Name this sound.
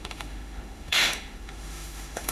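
air pistol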